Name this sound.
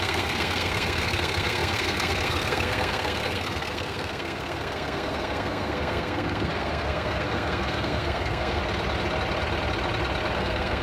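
truck engine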